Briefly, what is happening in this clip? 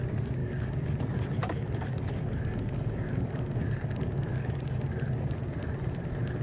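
Small fishing boat's engine running steadily with a low, even drone.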